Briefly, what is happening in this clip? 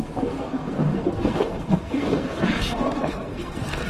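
Water sloshing and splashing around a small fishing boat at sea, an uneven wash with scattered small knocks.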